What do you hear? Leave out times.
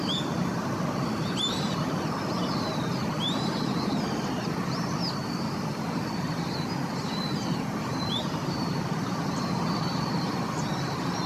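Small birds chirping again and again in short calls over a steady, low distant rumble.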